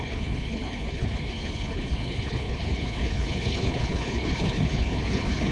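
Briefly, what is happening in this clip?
WAP-7 electric-hauled passenger train with LHB coaches approaching and passing at speed.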